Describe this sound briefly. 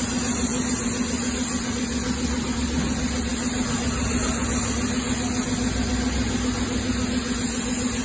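Compressed-air gravity-feed spray gun hissing steadily as it sprays paint, with a steady low hum underneath.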